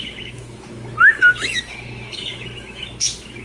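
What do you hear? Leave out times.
Cockatiels calling.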